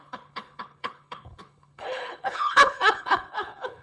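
A woman laughing: a quick run of short, even laughs, about five a second, then a louder, fuller burst of laughter in the second half.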